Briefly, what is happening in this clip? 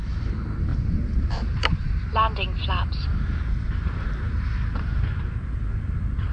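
Wind rumbling on the microphone at an open field, steady throughout.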